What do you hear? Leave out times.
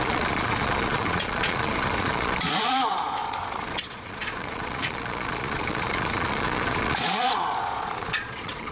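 An engine idling steadily.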